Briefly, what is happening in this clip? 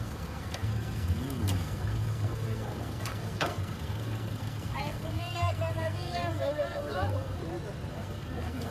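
A steady low engine hum runs under background voices, with scattered sharp clicks and clinks.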